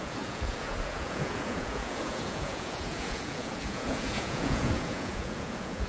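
Sea surf: waves breaking and foam washing up over the sand, with wind buffeting the microphone. The surf swells louder about three and a half to four and a half seconds in.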